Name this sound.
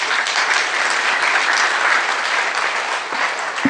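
audience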